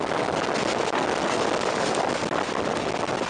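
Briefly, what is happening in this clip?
Storm wind buffeting the microphone over heavy surf breaking against the rock armour of a sea wall; a loud, rough, continuous rush with constant crackling gusts.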